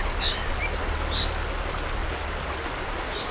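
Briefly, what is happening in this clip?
River water rushing steadily past a rock shelf.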